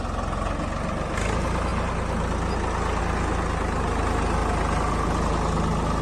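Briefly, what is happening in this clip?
Swaraj 855 FE tractor's three-cylinder diesel engine running steadily.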